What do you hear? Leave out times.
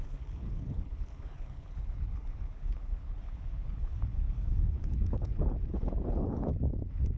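Heavy wind buffeting the microphone on an open inflatable boat under way in a strong current, with water rushing along the hull.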